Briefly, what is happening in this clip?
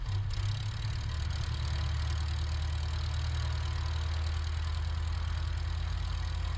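Van's RV-7 light aircraft's piston engine and propeller running with a steady low drone, over a broad rush of air, as the aircraft rolls along a grass runway on landing.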